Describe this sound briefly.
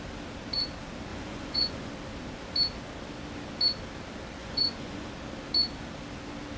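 T690AC touch-screen LiPo balance charger beeping as its screen is tapped.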